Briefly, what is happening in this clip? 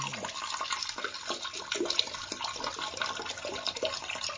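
Toilet flushing: water rushing and splashing in the bowl.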